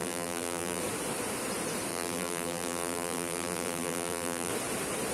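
Shallow rocky river flowing: a steady rush of water running over stones.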